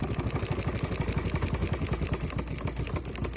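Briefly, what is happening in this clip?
Chain-stitch embroidery machine running fast.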